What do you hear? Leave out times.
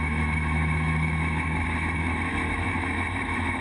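Motorcycle engine running at a steady cruising speed on a dirt road, heard close up from a camera on the front fork, mixed with a constant rush of wind and road noise.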